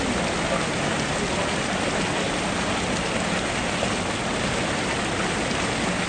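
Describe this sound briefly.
Small cascade of water spilling over mossy rocks into a shallow pool: a steady, hissing splash with no let-up.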